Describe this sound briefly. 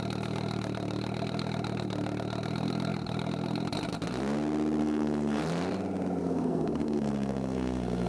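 Audi 80 B3 coupe's 2.2-litre turbocharged five-cylinder engine heard at the tailpipe of its 2.5-inch exhaust.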